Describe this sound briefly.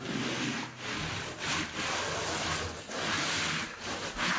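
A hand-held block rubbing back and forth over Schluter Ditra uncoupling membrane in repeated scraping strokes, pressing the sheet down to embed it in fresh thin-set mortar.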